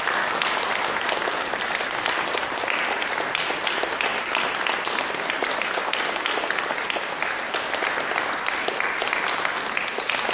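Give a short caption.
Audience applause, breaking out suddenly and going on steadily as dense clapping.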